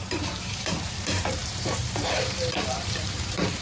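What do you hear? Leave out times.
Stainless-steel spatula scraping and knocking against a non-stick frying pan while stirring brinjal pieces frying in oil, with a soft sizzle underneath.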